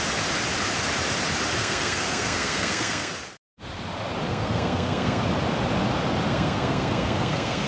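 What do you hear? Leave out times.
Waterfall swollen by heavy rain, a steady roar of muddy water pouring over granite rocks.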